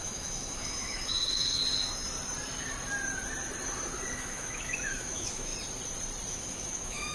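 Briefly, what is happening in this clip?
Steady, high-pitched outdoor insect chorus, with scattered bird chirps and calls over it.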